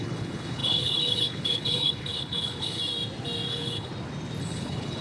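A vehicle horn beeps about five or six times in quick succession, one longer beep then shorter ones, over the steady rumble of street traffic.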